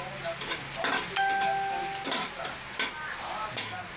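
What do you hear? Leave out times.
Chopped garlic and red onion sizzling in oil in a wok.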